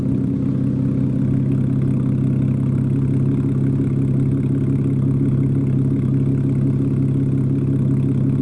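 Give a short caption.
Porsche Cayman S flat-six with a straight-piped, catless exhaust (cut from the collector back), idling steadily and loudly.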